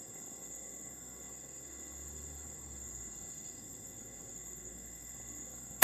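A steady high-pitched drone of insects, then near the end a single sharp, loud shot from a Swiss K31 straight-pull rifle in 7.5x55mm.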